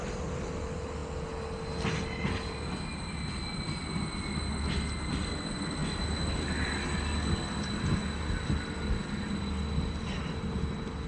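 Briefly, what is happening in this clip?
Train sounds beside a railway line.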